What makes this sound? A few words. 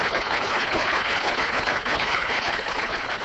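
applause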